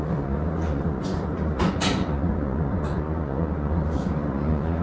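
A few light clicks and taps from small craft items being handled on a table, the loudest about two seconds in, over a steady low room hum.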